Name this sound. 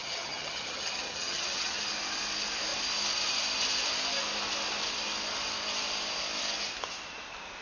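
street traffic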